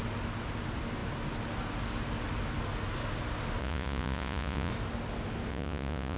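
City street ambience: a steady low rumble of traffic with a constant low hum through it, and some wind on the microphone.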